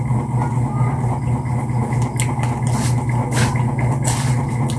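Steady low hum, with faint scattered clicks and smacks from a man eating rice by hand.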